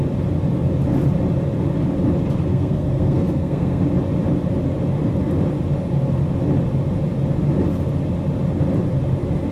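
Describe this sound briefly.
Cabin running sound of a JR Hokkaido 721 series 0-subseries electric multiple unit, the type with thyristor phase-control traction, running steadily along the line. It is a loud, even low rumble with a steady hum.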